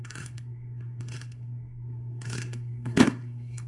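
Handheld tape runner pressed and drawn across cardstock in three short swipes, laying down adhesive, then a sharp click about three seconds in. A steady low hum runs underneath.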